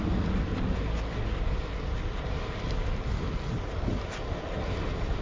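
Wind buffeting the microphone of a moving bicycle, a steady low rumble with a hiss above it.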